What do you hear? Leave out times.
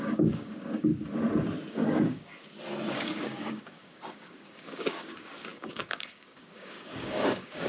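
Knocks, thumps and scrapes of rough-sawn framing lumber being handled and fitted on a wooden stud frame and floor deck.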